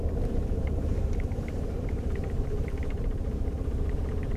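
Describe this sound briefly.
Steady low rumble of storm wind against the parked Jeep, heard from inside the cabin, with faint scattered ticks of sleet and rain hitting the windows.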